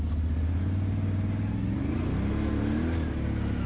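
Off-road vehicle engines running under load during a mud recovery, with a steady low engine note throughout. About a second in, one engine revs up as the stuck side-by-side's driver gives it gas against the pull, then falls back near the end.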